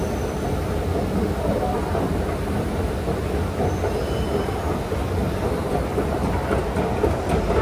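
Steady low rumble and hum of an underground metro station, heard while riding an escalator down to the platform, with a few faint high whines.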